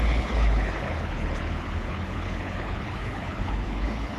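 Road traffic with a double-decker bus pulling away close by: a steady low rumble, heaviest in the first second, with a faint whine early on.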